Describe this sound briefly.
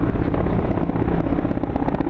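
Military helicopter flying low, its rotor and engines running steadily and loudly throughout.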